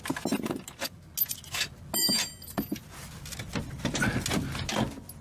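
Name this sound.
impact wrench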